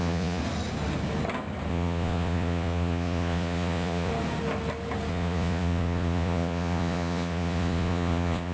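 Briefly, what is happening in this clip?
Volvo EC210B hydraulic excavator's diesel engine running steadily under load while it digs and dumps soil, with a mid-pitched whine that comes and goes as the hydraulics work and a few short knocks.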